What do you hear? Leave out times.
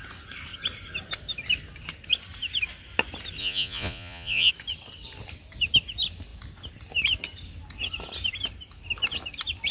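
Baby chicks peeping: a continuous stream of short, high, rapid chirps from several birds at once, with a few sharp clicks mixed in.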